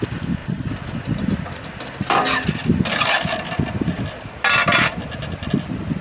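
Small Hunslet 0-4-0 saddle-tank steam locomotive standing with steam up while worked on the footplate: irregular metallic knocks and clatter, with two short, loud bursts of hissing, about two and four and a half seconds in.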